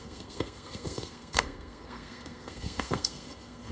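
A folded paper sticker sheet being handled and opened out: a few short paper crinkles and rustles, the sharpest about one and a half seconds in and just before the end.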